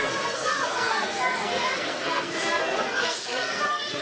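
Spectators, many of them children, shouting and talking over one another in a continuous crowd chatter.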